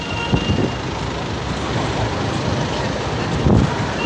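City street traffic noise: a steady hum of vehicles, with a high, thin, steady beep-like tone heard twice, for about a second each time, near the start and near the end, and a couple of short louder sounds in between.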